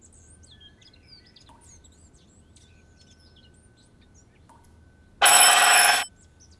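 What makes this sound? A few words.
bell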